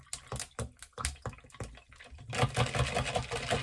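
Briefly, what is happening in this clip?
A drink being made in a glass goblet: taps and clinks against the glass, ice cubes clattering in.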